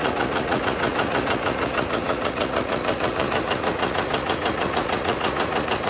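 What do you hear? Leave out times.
John Deere 80's two-cylinder diesel engine idling steadily, each firing stroke a distinct, evenly spaced beat.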